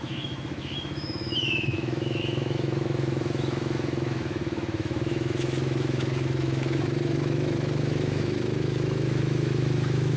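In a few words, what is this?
engine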